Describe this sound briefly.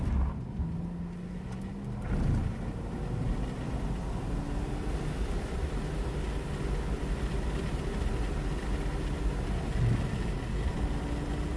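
BMW E46 M3's S54 straight-six engine, heard from inside the cabin at racing speed, its pitch climbing under hard acceleration and falling away under braking for the corners, with a few short breaks in the engine note and a few louder peaks.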